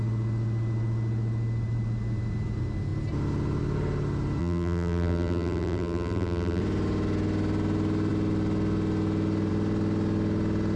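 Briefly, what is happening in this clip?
Vehicle engine running steadily at track speed, heard from inside the cab, its pitch stepping down and back up a few times as the revs change.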